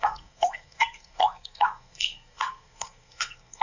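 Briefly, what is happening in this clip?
Water dripping.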